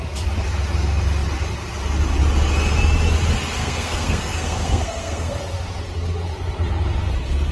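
Bulldozer's diesel engine running with a deep steady rumble, getting louder about two seconds in, with a short sharp knock just after the start.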